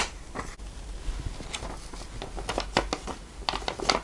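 A sheet of paper being handled as fingers press a small lump of white tack onto its corner: faint, scattered crackles and light taps, with a slightly sharper tick at the start.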